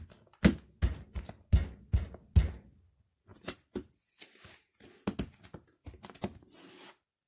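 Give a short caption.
Bare feet stomping on crumbled white bread on a tile floor.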